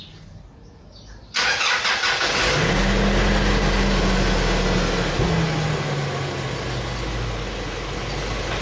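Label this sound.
diesel engine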